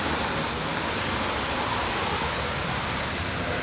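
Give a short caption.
Steady rain hissing on wet pavement, with faint scattered drop ticks and a low steady hum from traffic underneath.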